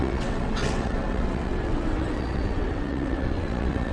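MAN A22 Euro 6 city bus with a Voith automatic gearbox, heard from inside the passenger saloon while under way: a steady low engine and road rumble, with a short rattle a little under a second in.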